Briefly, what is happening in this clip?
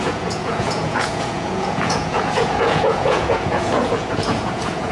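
Yellow Labrador detection dog pawing and scratching at a black plastic bag wedged behind a window grille.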